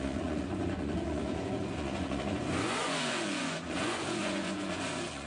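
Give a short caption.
800-horsepower trophy truck engine idling steadily.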